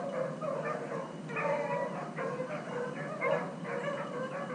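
A pack of beagles baying together on a rabbit's track, many voices overlapping without a break: the hounds are in full chase, running the rabbit.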